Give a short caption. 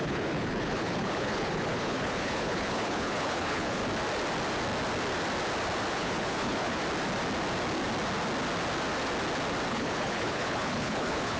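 Steady rush of airflow and twin 90 mm electric ducted fans, picked up by a camera mounted on the flying model jet.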